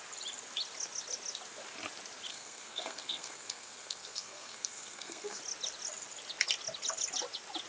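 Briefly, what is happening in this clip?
Outdoor ambience: a steady high-pitched insect drone with short, repeated bird chirps, and scattered light clicks and rustles.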